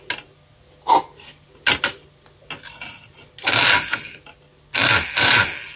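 Handling noise from fingers working on the wires and small fan motor inside the plastic housing of a mini UV nail dryer: a few sharp clicks, then two stretches of rubbing and scraping in the second half.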